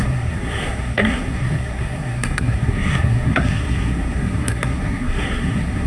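A scattered handful of short, sharp computer mouse and keyboard clicks at irregular intervals, over a faint low hum.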